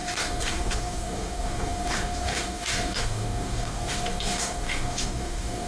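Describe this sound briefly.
Oracle card deck being shuffled, faint: irregular soft flicks and clicks of cards.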